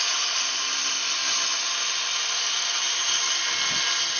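DeWalt cordless circular saw cutting across a 2x4, running steadily through the cut: the motor's whine under the loud hiss of the blade in the wood.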